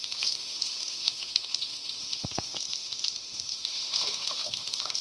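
Fish pieces in an egg-white, gram-flour and masala coating sizzling and crackling steadily in hot oil in a pan, frying on their second side after being turned. A few sharp clicks come about halfway through.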